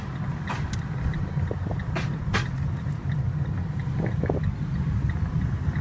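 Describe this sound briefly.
A car being driven, heard from inside the cabin.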